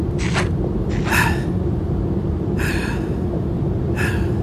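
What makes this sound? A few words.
breathing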